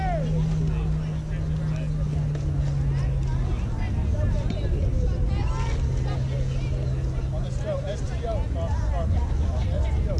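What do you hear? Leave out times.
Open-air ballfield sound: a constant low rumble with distant voices of players calling out.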